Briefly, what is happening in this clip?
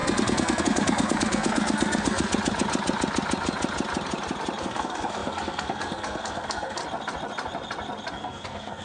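Diesel engine of a 10 kVA generator set started on its electric starter.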